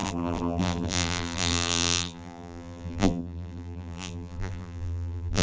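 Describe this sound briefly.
Steel slotted-angle shelving frame rattling and clanking as it is picked up and handled, with many sharp metal knocks throughout.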